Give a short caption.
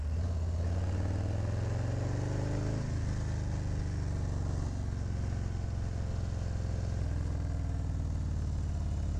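Harley-Davidson Low Rider S V-twin engine running under way on the road.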